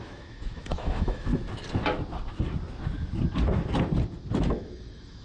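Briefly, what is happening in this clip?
Camera handling noise: irregular knocks, clicks and scrapes, tens of them at uneven spacing, as the camera is moved about and fitted against the truck's metal body.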